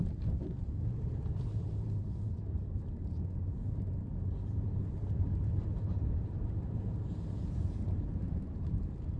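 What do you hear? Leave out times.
Steady low rumble of a car's engine and road noise, heard from inside the cabin while driving slowly.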